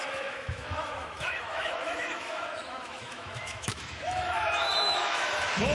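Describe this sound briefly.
Arena sound of a volleyball rally: the ball being struck and landing with several thuds over a noisy, shouting crowd.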